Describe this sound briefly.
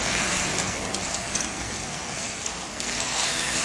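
Model tram running along its track: the small electric motor and wheels give a steady running noise.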